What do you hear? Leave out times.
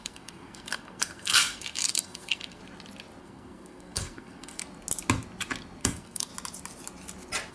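Plastic pry tool clicking and scraping under a Xiaomi Pocophone F1's battery as it is prised up off its adhesive, with a few louder, short tearing scrapes.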